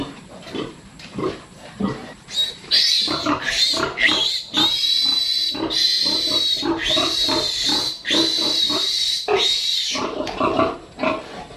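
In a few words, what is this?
piglet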